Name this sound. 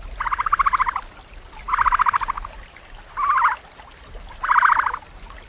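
animal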